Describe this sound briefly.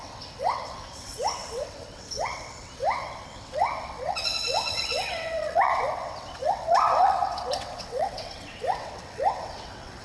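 A pair of gibbons singing in rainforest.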